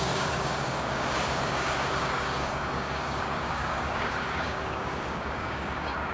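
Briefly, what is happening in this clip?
A column of snowplow trucks running together with their blades down pushing snow along the highway.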